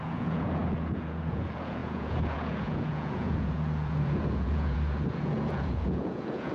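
Lockheed C-130H Hercules flying past low on its four Allison T56 turboprops: a steady rushing engine noise over a deep propeller drone, which drops away about six seconds in.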